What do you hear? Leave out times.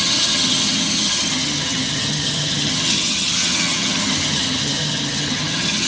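Engine-driven walk-behind concrete floor saw running as it wet-cuts a reinforced concrete slab.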